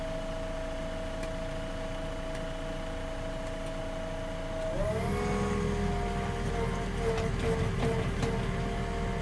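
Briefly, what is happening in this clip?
JCB backhoe loader's diesel engine and hydraulics running under digging load, with a steady whine whose pitch falls and rises again several times as the engine speed changes.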